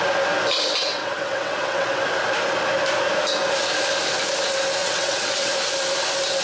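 Steady rush and hum of a high-flame gas wok burner and kitchen exhaust, with a metal ladle scraping and clinking in a carbon-steel wok as garlic and chili oil fry.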